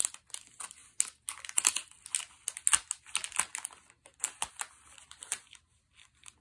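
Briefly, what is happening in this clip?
Paper craft pieces and clear cellophane packets being handled.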